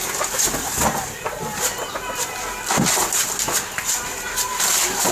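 Banana bunches being handled and sorted: scattered knocks and thuds with rustling, the loudest knock about two and a half seconds in.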